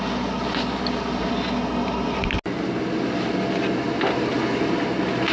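Truck-mounted leaf vacuum unit running steadily, a continuous engine-and-fan drone heard muffled through a house window, with a few faint clicks and a momentary dropout just before the middle.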